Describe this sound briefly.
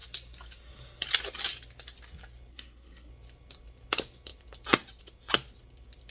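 Zuru Mini Brands plastic capsule ball being peeled and twisted open by hand: scattered sharp plastic clicks and taps with short crackling bursts from its wrapper layers.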